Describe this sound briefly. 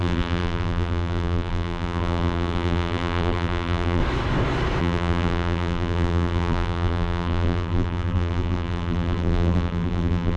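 Honda Super Cub C125's single-cylinder four-stroke engine running while riding, with exhaust note and wind and road noise. The engine note shifts slightly in pitch at times.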